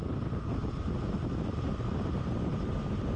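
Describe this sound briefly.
Yamaha Tracer 900 motorcycle at highway speed, about 90 km/h: steady wind rush over the camera microphone mixed with engine and road noise.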